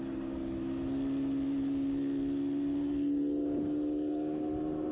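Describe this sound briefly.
Dirt bike engine running steadily at cruising speed.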